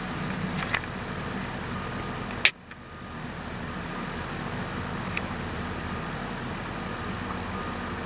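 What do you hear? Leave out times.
Steady rumble of a diesel dump truck idling amid street traffic.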